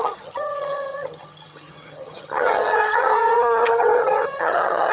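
A pack of hunting hounds baying in long, drawn-out howls, several voices overlapping. A shorter cry comes about a second in, then a lull, before the baying starts up again.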